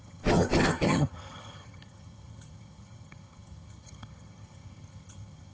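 A man clears his throat with three quick, loud coughs about half a second in, then faint scattered clicks.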